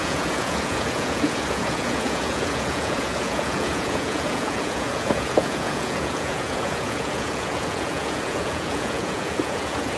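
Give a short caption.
Shallow jungle stream rushing and tumbling over rocks, a steady unbroken water sound.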